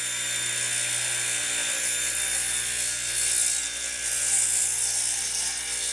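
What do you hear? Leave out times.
Radial arm saw running steadily and crosscutting a wooden board, with the blade's cutting noise over the motor's hum for most of the run.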